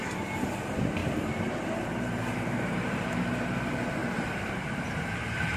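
Steady rumble of a car on the move, engine and road noise heard from inside the cabin.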